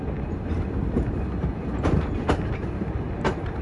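Passenger train carriage rolling slowly on jointed track: a steady low rumble of wheels and running gear, with sharp clicks in two quick pairs in the second half as the wheels cross rail joints.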